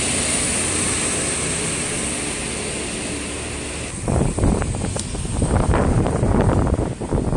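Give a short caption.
Outdoor street ambience: a steady hiss of traffic-like noise that starts abruptly.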